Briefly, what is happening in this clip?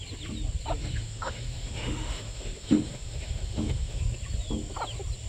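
Chicks peeping in quick, high, falling cheeps, with a hen clucking among them.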